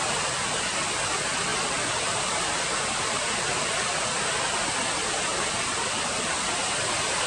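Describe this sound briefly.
Steady, even hiss of outdoor background noise, with no bird calls.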